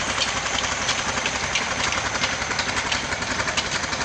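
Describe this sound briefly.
An engine running steadily with a rapid, even pulse.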